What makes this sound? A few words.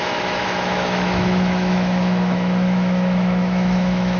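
concrete pump truck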